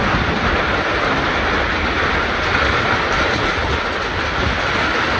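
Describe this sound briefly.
Light rain falling steadily on bare dirt ground, with wind buffeting the microphone in an uneven low rumble.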